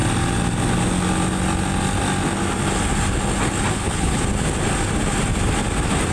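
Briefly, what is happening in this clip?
Motorcycle engine running under way on a wet road, with a steady rush of road and tyre noise; the engine note shifts in pitch a few times.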